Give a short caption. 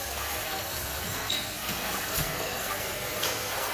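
Outdoor background sound: a steady low rumble with faint voices of people nearby and a few soft clicks.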